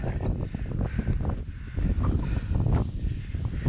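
Strong wind buffeting the microphone: a dense, rumbling noise that rises and falls with the gusts.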